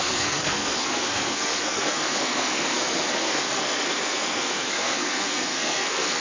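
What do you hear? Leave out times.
Steady rushing of a forest stream.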